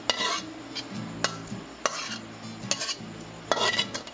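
A slotted metal spatula scrapes a frying pan in about five short strokes, pushing sticky glazed octopus into a bowl. A faint steady low hum runs underneath.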